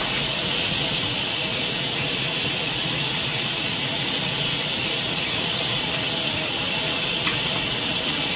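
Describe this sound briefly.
A steam locomotive hisses steam steadily, with a low hum beneath.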